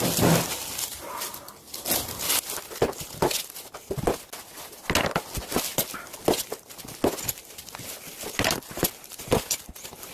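Kitchen knife slicing peeled mandarin oranges on a plastic cutting board. The blade taps the board in irregular sharp clicks, more than a dozen of them.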